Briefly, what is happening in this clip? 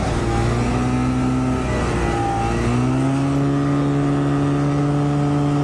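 Small plane's engine and propeller running at high power, heard from inside the cockpit. Its pitch dips and rises again several times as the throttle is worked.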